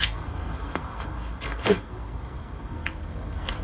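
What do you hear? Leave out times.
Small plastic spreader scraping and smoothing two-part filler into a painted wooden post: a string of short, uneven scrapes and clicks as the filler is worked flat.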